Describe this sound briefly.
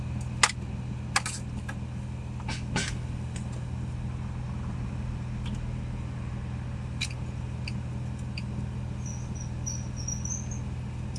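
Plastic wiring-harness connectors clicking and rattling as they are handled and pushed together at the back of a car's head unit, over a steady low hum from the car.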